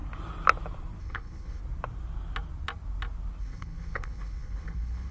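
Light, irregular clicks and ticks, about a dozen, the sharpest about half a second in, as plastic ignition-coil and boot parts are handled in the engine bay, over a steady low hum.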